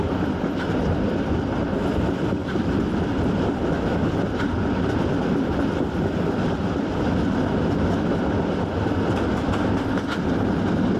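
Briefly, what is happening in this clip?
Passenger train hauled by a CFR 060-DA diesel-electric locomotive running at speed, heard from an open coach window: steady rumble and clatter of the coach wheels on the rails.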